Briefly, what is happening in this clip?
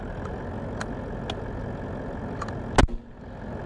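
Vehicle engine idling steadily.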